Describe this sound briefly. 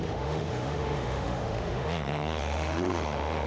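Onboard a Stark Varg electric motocross bike at a race start.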